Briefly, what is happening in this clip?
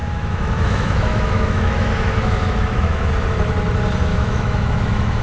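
Triumph Tiger 1200 Rally Explorer's three-cylinder engine running at a steady speed: a deep, even sound with a few steady tones above it.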